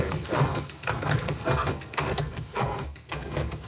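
Thatch mat-making machine clattering as its needles stitch thatching reed into a continuous mat, with the dry reed rustling as it is fed through. A dense, irregular run of rapid clicks and rustles.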